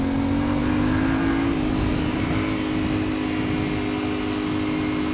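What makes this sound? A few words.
motorcycle engine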